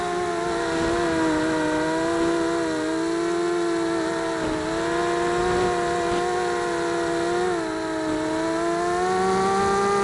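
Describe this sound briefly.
Mini quadcopter's four 3100kv brushless motors and 5x3 two-blade propellers whining in flight, heard from a camera mounted on the frame.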